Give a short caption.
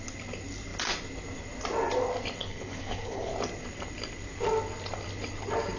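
Close-miked chewing and wet mouth sounds of a person eating butter chicken with naan by hand, with irregular smacks and a few sharper clicks. A steady low hum runs underneath.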